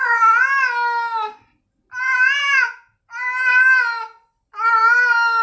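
Scottish Fold cat meowing over and over: four long meows of about a second each with short pauses between, the pitch wavering within each, and a fifth meow starting near the end.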